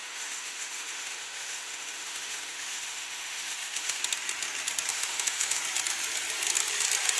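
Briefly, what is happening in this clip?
Model train running around curved plastic elevated track.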